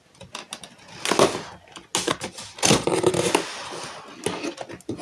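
Cardboard toy box being pried open by hand: scraping and rustling of the cardboard flaps, with a few sharp clicks and knocks, the strongest about one and a half seconds in.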